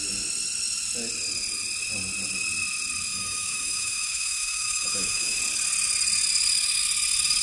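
Small electric motor and propeller of an indoor F3P aerobatic model plane (Supertrino Mark II) in flight, a steady high whine that shifts slightly in pitch with the throttle and grows louder as the plane passes close, near the end.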